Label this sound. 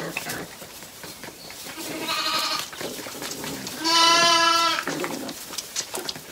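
lamb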